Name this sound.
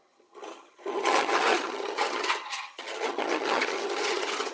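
cat food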